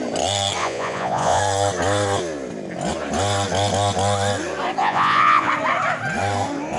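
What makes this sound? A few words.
chainsaw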